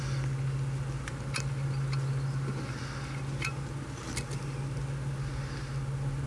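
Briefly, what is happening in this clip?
Light metallic clicks and taps as bolts are fitted by hand into a marine water pump and its gasket.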